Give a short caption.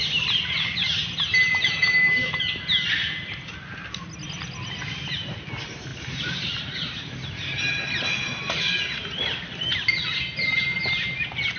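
Small birds chirping and calling all around, many short rising and falling chirps with a few held whistle notes, over a faint low hum.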